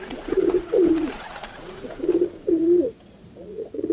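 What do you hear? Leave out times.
Pigeons cooing: a run of about ten low, repeated coos, each dipping in pitch.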